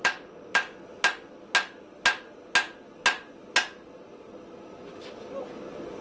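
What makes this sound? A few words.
hammer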